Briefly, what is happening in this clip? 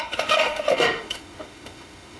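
Thin metal hub cover plate clinking and tapping against the hub of a Norton Commando rear wheel as it is set in place and turned by hand: a handful of light metallic clinks.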